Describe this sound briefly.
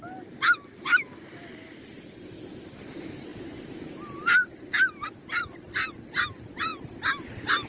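A small puppy yelping.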